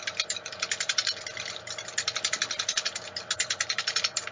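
Wire whisk beating eggs in a ceramic bowl, with rapid, even clicking as the wires strike the bowl on each stroke.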